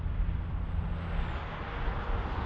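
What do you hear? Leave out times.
Low, steady rumble of a Canadian Pacific freight train's diesel locomotives and rolling cars mixed with highway traffic.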